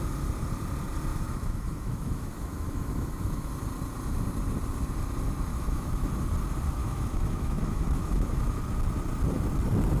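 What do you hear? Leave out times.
Kawasaki KLR650 single-cylinder engine running under way, largely covered by heavy wind noise on the microphone.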